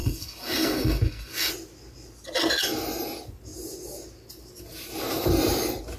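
Hands handling small parts of a model airplane: light rubbing and scraping with a few small clicks, the sharpest about two and a half seconds in.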